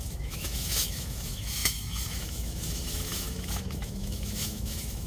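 Thin plastic protective bag crinkling and rustling as it is pulled off a folded air mattress, in irregular crackles with one sharper crackle about one and a half seconds in.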